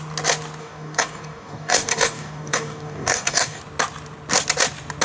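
Nerf N-Strike Elite Surgefire pump-action blaster being fired in normal mode, pumped and triggered shot after shot: a run of about a dozen sharp plastic clacks, some single and some in close pairs.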